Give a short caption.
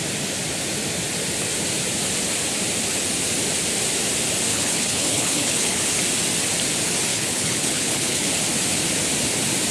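Mountain stream rushing over boulders.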